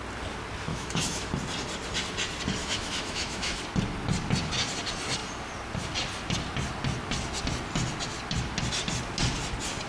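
Chalk writing on a blackboard: a faint run of short scratches and taps as letters and numbers are written, with a sharper tap near the end.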